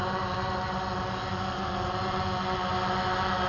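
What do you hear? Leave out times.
A multirotor drone's electric motors and propellers whining steadily as it hovers low, with several pitches sounding together and growing slightly louder as it hangs near.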